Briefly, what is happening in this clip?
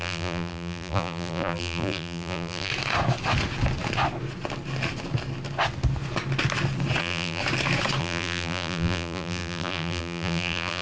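Hands crumbling and squeezing chunks of damp gym chalk and cornstarch. It makes a run of irregular soft crunches and crackles, with a few sharper snaps as chunks break, and powder sifting through the fingers.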